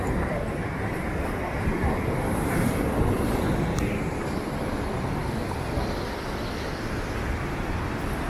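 Wind buffeting the microphone over the rush of surf breaking against the rocks: a steady, rumbling noise with no distinct events.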